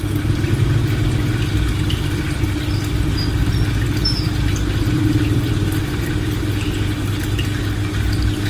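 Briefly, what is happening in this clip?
Water trickling in aquarium filters over a steady low hum.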